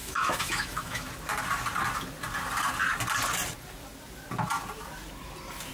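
Large bottle gourd leaves rustling and crinkling in bursts as hands lay and press them down over a steel plate, with one sharp click about four and a half seconds in.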